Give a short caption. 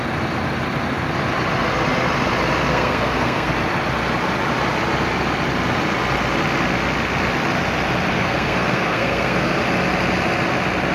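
John Deere self-propelled forage harvester chopping maize, its engine running steadily under load.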